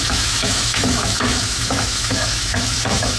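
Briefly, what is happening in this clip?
Chopped onions sizzling in hot coconut oil.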